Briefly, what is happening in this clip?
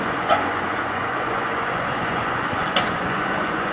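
Large forklift's engine running steadily while it loads a shipping container, with four short sharp knocks.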